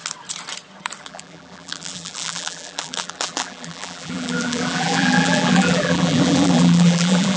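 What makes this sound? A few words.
pouring water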